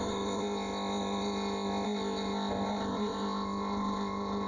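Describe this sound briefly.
Combination woodworking machine with a surface planer running with a steady motor hum.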